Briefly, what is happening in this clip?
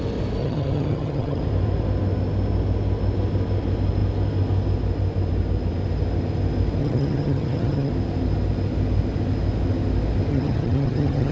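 Diesel-electric locomotive hauling the Sunlander passenger train at low speed, its engine running steadily.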